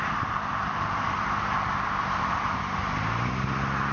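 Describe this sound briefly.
A stream of cars driving past on a road, with steady tyre and traffic noise.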